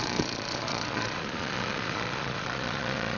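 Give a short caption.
Motorcycle engine running on the move, its pitch rising and falling with throttle and gear changes, under steady road and wind noise, with a few short knocks.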